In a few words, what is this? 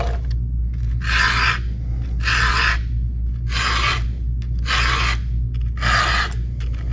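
chainsaw file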